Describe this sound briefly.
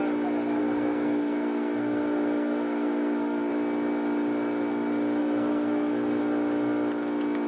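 A boat's engine running at a steady speed, one constant drone that does not change in pitch.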